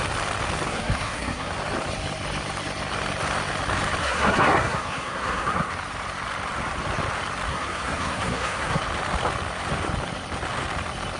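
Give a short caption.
Motorbike engine running steadily while riding, with wind rushing over the microphone.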